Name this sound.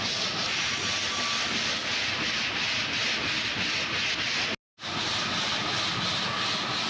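stone-cutting machinery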